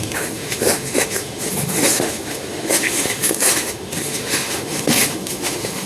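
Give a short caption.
Cardboard box flaps and plastic packaging being handled and pulled open by hand: irregular rustling and crinkling with sharper crackles and tearing sounds now and then.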